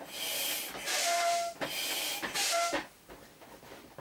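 Vinyl of an inflatable pony toy rubbed under hands: a few hissing rubbing strokes over about three seconds, with short squeaks in the two loudest.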